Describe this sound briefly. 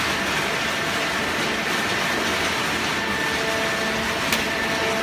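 Horizontal hydraulic cardboard baler running: a steady machine hum with several held whining tones.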